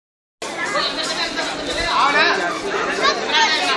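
Overlapping chatter of several people talking at once, starting just over half a second in after a silent start.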